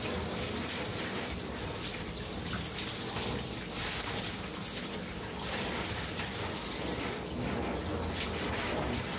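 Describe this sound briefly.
Handheld shower sprayer running steadily in a bathtub, the spray hitting a wet puppy's coat and splashing into the tub.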